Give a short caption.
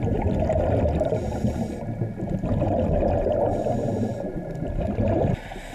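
Scuba diver's breathing, recorded underwater.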